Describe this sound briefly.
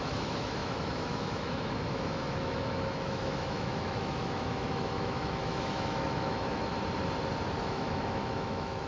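Steady drone of ship engines, with a faint hum of several steady tones under a broad rush of noise.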